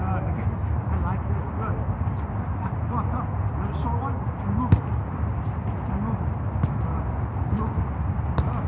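Light taps of a soccer ball being dribbled on a hard outdoor court, with one sharp kick a little past halfway, over a steady low rumble and faint distant voices.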